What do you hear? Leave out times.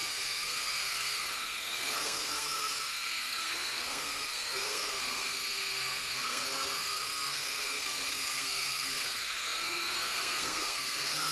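Small quadcopter drone's motors and propellers whining steadily.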